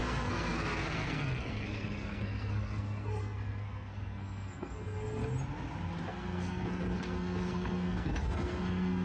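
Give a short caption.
Diesel engine of a Mack MRU rear-loader garbage truck pulling up.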